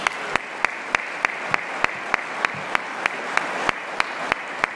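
Conference audience applauding, with one nearby pair of hands clapping sharply and evenly about three times a second over the crowd's applause.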